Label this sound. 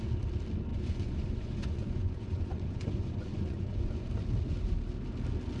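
rain on vehicle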